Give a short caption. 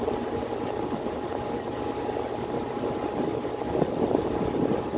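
Miller E2 series furnace running in heating mode: a steady rushing noise of moving air with a constant hum through it.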